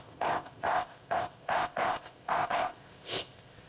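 Chalk writing a word on a blackboard: a run of short scratchy strokes that stops about three seconds in.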